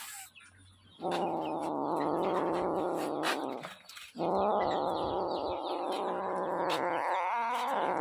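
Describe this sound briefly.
A kitten gives two long, drawn-out yowling growls.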